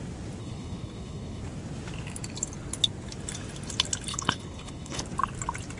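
Tea pouring from a vacuum flask into a small metal cup, a thin trickle with small drips and splashes starting about one and a half seconds in, over a low steady background noise.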